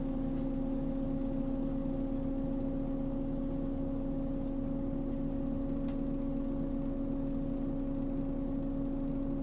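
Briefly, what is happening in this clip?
Scania L94UB city bus with a ZF Ecomat 2 automatic gearbox running steadily: a strong whine holds one pitch over the engine's rumble, with no rise or fall in speed.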